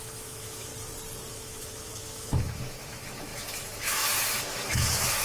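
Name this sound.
sizzling pan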